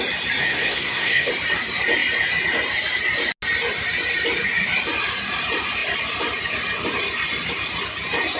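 Horizontal band sawmill blade cutting through a log: a steady high-pitched whine and hiss, broken by a brief silent gap about three and a half seconds in.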